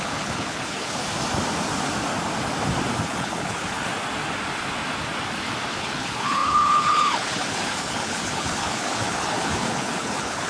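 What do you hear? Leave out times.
Steady surf and wind noise on a beach.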